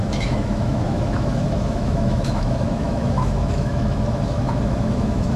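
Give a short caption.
Deep-frying oil sizzling steadily in a large wok, with a few sharp clicks of metal tongs against a steel skimmer and metal trays.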